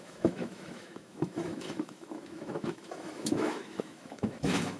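Irregular scuffs, scrapes and light knocks of people moving through a tight cave passage, with boots and clothing rubbing on rock. The sounds are louder and closer together near the end.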